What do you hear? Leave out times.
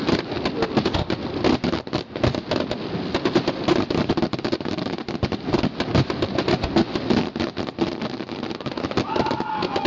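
Aerial fireworks display in a dense barrage, shells bursting and crackling in rapid succession with no letup.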